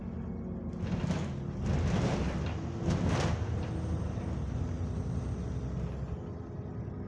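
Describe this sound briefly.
Diesel bus engine pulling the bus along.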